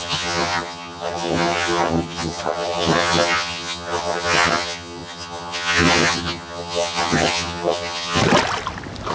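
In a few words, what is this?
footsteps in water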